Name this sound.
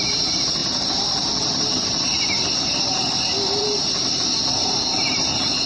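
insect chorus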